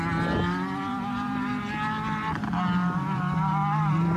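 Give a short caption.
Off-road race buggy's engine running hard as it drives across the course.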